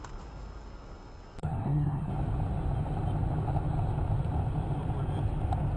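Steady road and engine noise of a car driving, heard from inside through a dashcam. About a second in it cuts abruptly to a heavier, deeper rumble of a car on a wet highway.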